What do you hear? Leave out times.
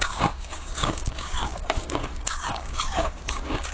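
Close-miked biting and chewing of hard freezer frost: packed ice crystals crunch between the teeth in quick, irregular crunches that go on without a break.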